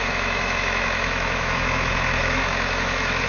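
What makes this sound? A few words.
digger engine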